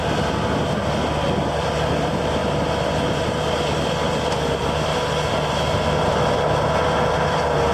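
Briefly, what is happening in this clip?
2003 Bobcat S220 skid steer loader's diesel engine running steadily as the machine drives and turns, with a steady whine over the engine.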